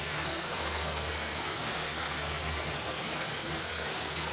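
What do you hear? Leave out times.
Loud, steady rushing and splashing of water in a sewage lift station's wet well, stirred by a system driven by a 2 HP grinder pump.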